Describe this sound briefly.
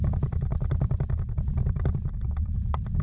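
Vehicle driving fast over a rough dirt road, heard from inside the cab: a loud, steady low rumble of tyres and engine with constant quick knocks and rattles from the bumpy track.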